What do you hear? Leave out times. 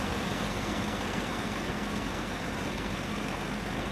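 Wheel loader's six-cylinder Deutz diesel engine running steadily.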